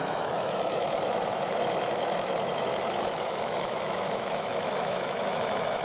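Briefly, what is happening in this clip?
Steady hiss and roar of a gas-torch flame heating the hot end of a homemade Stirling engine, with the engine running and giving a fast mechanical ticking from its moving parts.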